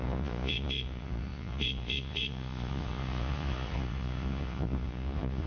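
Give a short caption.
Steady rumble of a motorcycle ride in traffic, engine and wind on the camera, broken by a vehicle horn giving short beeps.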